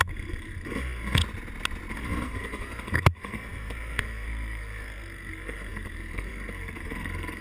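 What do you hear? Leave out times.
Off-road dirt bike engine running along a wooded trail, its pitch rising and falling as the throttle opens and closes, heard from the rider's helmet. Several short sharp knocks come through now and then.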